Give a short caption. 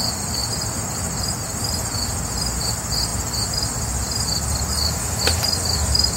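Insects singing outdoors.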